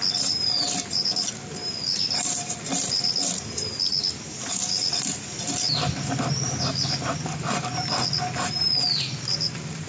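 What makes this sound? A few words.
bird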